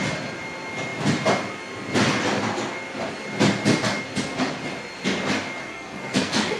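Bosch Athlet cordless stick vacuum running on its lower setting: a steady high whine under an irregular clatter of its wheels rolling over a tiled floor.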